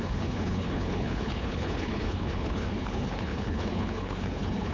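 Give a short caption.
Cessna 172's piston engine and propeller droning steadily in cruise, heard from inside the cabin together with the rush of airflow.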